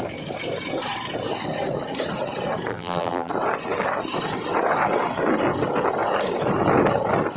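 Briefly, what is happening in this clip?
Motorcycle riding along a road.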